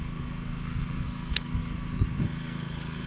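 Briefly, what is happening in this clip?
Steady high insect chirring over a constant low hum.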